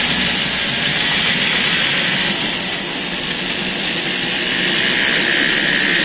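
N scale model train running past: the motors of the BL2 diesel locomotives and the rolling of a long train of cabooses on the track give a steady hiss and rumble, with a thin high whine that grows louder in the second half.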